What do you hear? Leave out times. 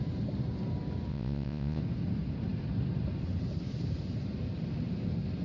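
Steady low rumble of a car driving, heard from inside the moving car.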